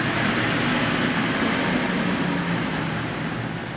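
Maybach sedan pulling away and driving off through a concrete parking garage, its engine and tyres making a steady loud noise that eases slightly toward the end.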